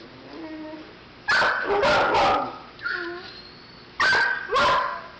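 Dogs barking sharply in a shelter kennel: three quick barks about one and a half seconds in and two more about a second and a half later, with faint whining between.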